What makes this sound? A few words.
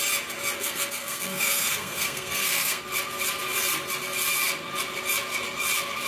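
wood sanding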